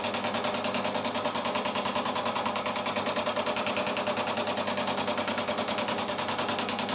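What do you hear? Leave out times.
Milling machine fly cutter taking a light finishing cut across a bar face: steady running with a rapid, even pulsing beat and a steady high whine.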